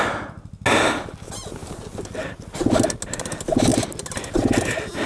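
Off-road vehicle engine idling with a steady low putter, with several short louder bursts in the second half.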